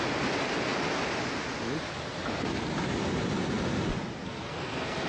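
Ocean surf breaking and washing over a rocky shore, with wind buffeting the microphone. The wash eases briefly about four seconds in.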